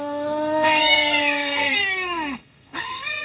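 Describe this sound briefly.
Two domestic cats caterwauling at each other in a fight standoff.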